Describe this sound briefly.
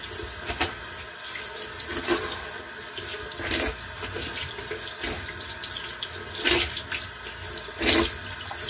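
Tap water running into a bathroom sink, with scattered splashes and knocks as the face is rinsed after a straight-razor shave.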